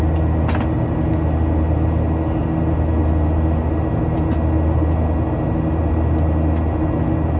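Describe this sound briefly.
Boeing 737-900ER's CFM56-7B turbofan engines at climb power, heard inside the cabin.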